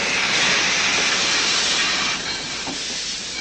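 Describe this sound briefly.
Steam train sounds.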